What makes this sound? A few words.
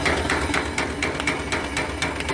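feed pump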